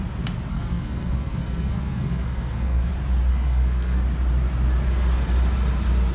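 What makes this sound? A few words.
generator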